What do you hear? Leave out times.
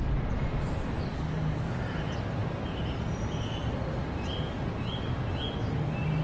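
Street ambience: a steady wash of traffic noise with a low hum and birds chirping briefly several times.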